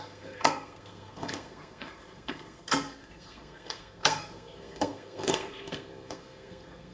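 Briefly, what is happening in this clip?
Pressure cooker whistle.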